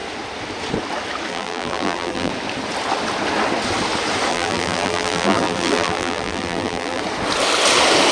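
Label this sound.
waves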